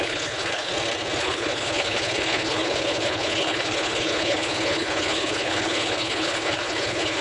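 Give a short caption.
John Deere 5050D tractor's three-cylinder diesel engine running at a steady speed, with no revving.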